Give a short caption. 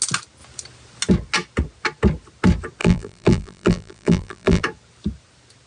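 Clear acrylic stamp block tapped repeatedly onto a Memento ink pad to ink the stamp.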